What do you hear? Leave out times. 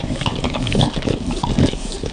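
Bulldogs chewing on bones: irregular gnawing and crunching clicks, with teeth scraping on the bone.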